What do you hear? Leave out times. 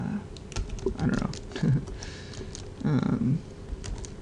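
Typing on a computer keyboard.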